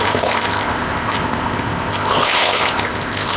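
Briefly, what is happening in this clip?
Hooked fish splashing at the water's surface as it is reeled in close to the bank.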